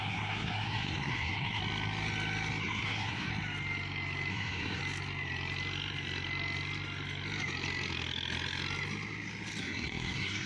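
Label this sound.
tractor engine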